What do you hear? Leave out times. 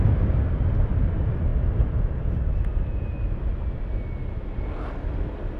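Vehicle travelling along a road.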